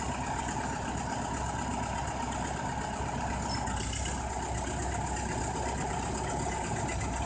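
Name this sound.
bulldozer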